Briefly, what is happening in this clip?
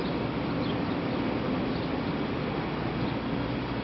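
Steady city street noise, mostly the hum of road traffic.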